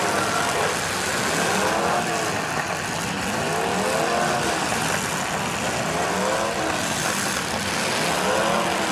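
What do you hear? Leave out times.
Several demolition derby cars' engines revving hard, their pitch rising and falling over and over as the cars accelerate and back off, over the steady noise of a large crowd.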